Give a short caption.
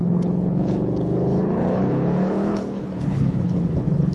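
Mustang's engine accelerating hard, heard from inside the car.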